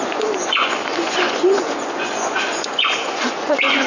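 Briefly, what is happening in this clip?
Koala's claws gripping and scraping eucalyptus bark as it climbs, heard as scattered sharp clicks and cracks.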